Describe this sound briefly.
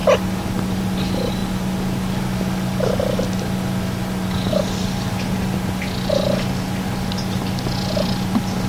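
Mother cat purring steadily and softly beside her newborn kittens.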